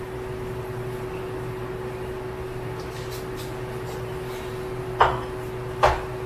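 Steady low background hum of the kitchen, then two sharp knocks near the end, a little under a second apart, as a bowl and things are set down on the kitchen counter.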